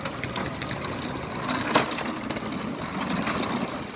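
Hard plastic wheels of a toddler's ride-on toy motorbike rolling over rough stone paving, a crackling, grinding rattle with a sharper click about two seconds in.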